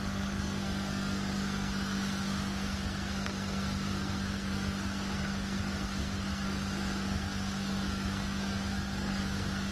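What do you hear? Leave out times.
Speedboat engine running at speed while towing, over the rushing noise of its churning wake.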